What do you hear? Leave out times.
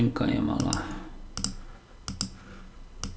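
Duolingo app interface sounds: a few soft clicks as word tiles are tapped into the answer line.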